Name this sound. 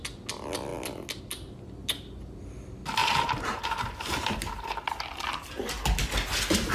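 dog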